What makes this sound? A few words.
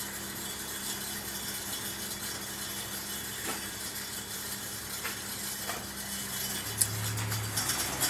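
engine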